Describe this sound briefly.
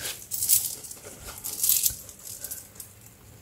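Small scissors snipping through a thin paper napkin, with the paper rustling and crinkling as it is handled and turned.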